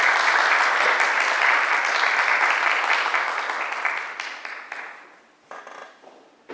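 Applause: loud clapping that dies away over about a second, four to five seconds in. Then two short knocks of footsteps on the stage.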